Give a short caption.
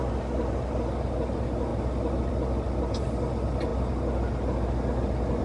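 British Rail Class 33 diesel locomotive on the move, its Sulzer eight-cylinder engine giving a steady low drone over the rumble of wheels on the track, growing slightly louder.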